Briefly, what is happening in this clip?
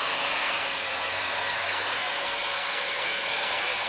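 Evolution R255SMS 10-inch sliding miter saw's 15-amp motor running at full speed, loud and steady, as its 24-tooth multi-material carbide blade is lowered through a pine board.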